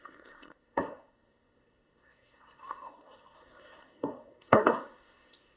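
Red wine poured from a glass bottle into a small drinking glass, with a few short, sharp sounds of drinking and glassware; the loudest comes just before five seconds in.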